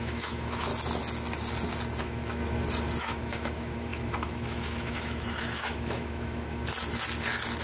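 Glued felt pad being peeled off the bottom of a lamp base: scattered short ripping sounds as the adhesive lets go, coming more often in the last couple of seconds.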